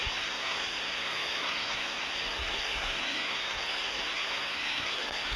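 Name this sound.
rain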